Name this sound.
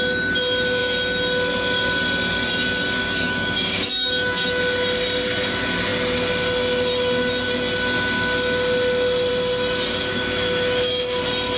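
CNC router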